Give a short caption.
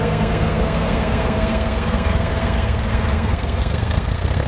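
Tractor engines running as a line of vintage and modern tractors drives slowly past one after another.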